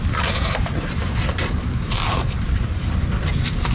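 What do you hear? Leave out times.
An old factory car-door speaker being broken out of its plastic trim ring with a hand tool: irregular sharp snaps and cracks, with short bursts of tearing and crunching of the cone and plastic.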